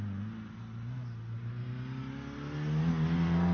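Historic rally car's engine accelerating out of a hairpin, the pitch dropping briefly about half a second in and then climbing steadily, growing louder near the end as the car comes up the road.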